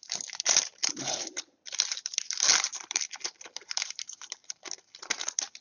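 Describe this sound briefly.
Trading-card pack wrapper crinkling and tearing as it is opened.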